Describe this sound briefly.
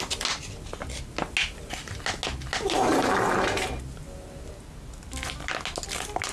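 Large plastic pouch of spicy sauce crinkling and crackling in the hands as it is squeezed.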